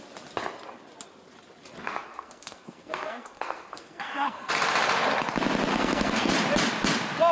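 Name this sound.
gunfire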